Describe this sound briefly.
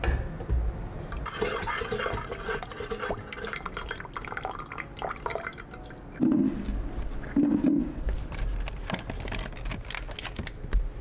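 Kitchen handling of a pot and its steel lid.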